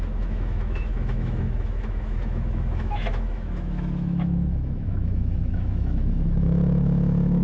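Outrigger fishing boat's engine running steadily under way, growing louder and fuller about halfway through.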